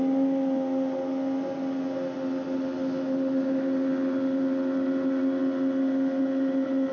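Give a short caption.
Jet boat engine running steadily under way.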